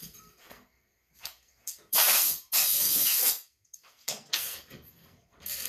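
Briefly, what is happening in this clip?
Compressed-air blow gun hissing in a series of short blasts, clearing chips, burrs and dust out of a slip roller.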